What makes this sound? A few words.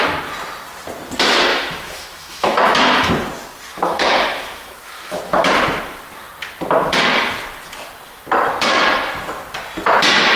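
pegboard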